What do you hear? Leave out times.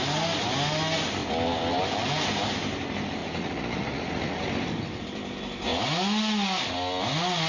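Two-stroke chainsaw running at high revs as it cuts into a palm trunk, starting suddenly.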